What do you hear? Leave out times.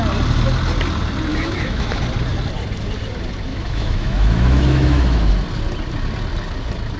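Ambulance van's engine running as the van moves off slowly.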